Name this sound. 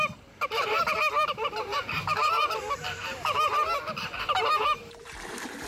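flamingo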